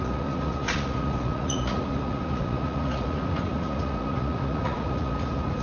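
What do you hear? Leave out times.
A steady mechanical hum with a constant high tone runs throughout. Over it come about a dozen sharp, irregular clicks of table tennis balls striking hard surfaces.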